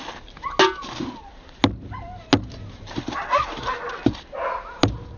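A hatchet chopping blocks of frozen meat, about seven sharp, unevenly spaced chops. Between the chops, dogs whine.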